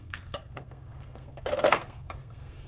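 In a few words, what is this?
pistol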